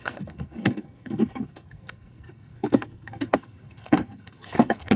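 Cast net being gathered by hand: the weighted lower edge clicks and clacks, and the mesh rustles, in irregular bursts of several sharp clicks a second.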